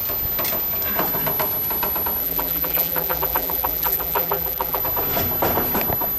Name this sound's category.
Sound effects > Other mechanisms, engines, machines